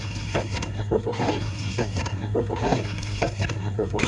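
RC monster truck driving in loose sand, its tyres spinning and throwing sand in gritty bursts about every second and a half, over a steady low hum.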